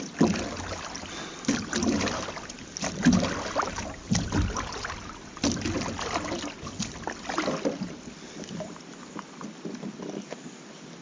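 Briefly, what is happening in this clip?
Water splashing and sloshing beside a canoe.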